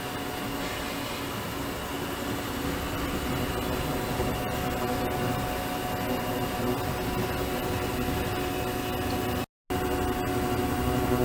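Ultrasonic cleaning bath running: a steady hiss with a constant hum underneath. It cuts out for an instant about nine and a half seconds in.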